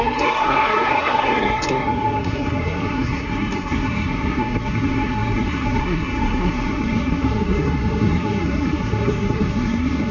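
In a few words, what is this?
freight train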